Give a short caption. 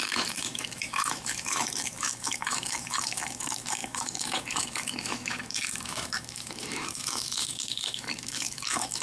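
Close-miked biting and chewing of a galbi-sauce-glazed roasted chicken drumstick, with many irregular sharp clicks.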